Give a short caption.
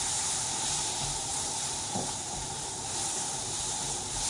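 Sliced peppers and onions sizzling in a hot wok as salsa is poured in and stirred through.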